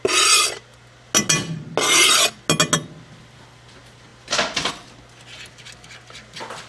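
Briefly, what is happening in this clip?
A metal utensil clinking and tapping against a small metal saucepan of melted butter, many short clicks.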